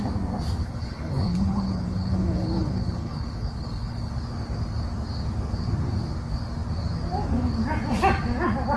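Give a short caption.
Insects chirring in the background: one steady high-pitched trill that pulses slightly.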